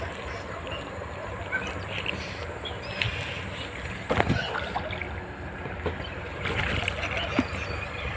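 Feet wading through shallow pond water, with soft sloshing and small splashes at each step, and one sharper knock about halfway through.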